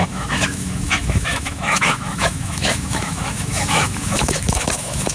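Bull terrier breathing and snuffling right up against the phone, in short irregular puffs. A few sharp knocks come in quick succession about four and a half to five seconds in, the loudest sounds.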